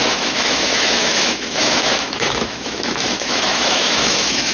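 Plastic packaging of wax melts crinkling as it is handled, in uneven rustles that come and go.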